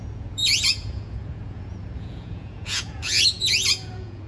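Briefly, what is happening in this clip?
Bali myna giving loud, harsh calls.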